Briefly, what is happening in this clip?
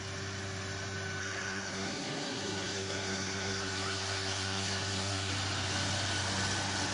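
New Holland T5.115 tractor's four-cylinder diesel engine running steadily under load while pulling a Kverneland disc mower through standing grass. It grows gradually louder as the tractor approaches.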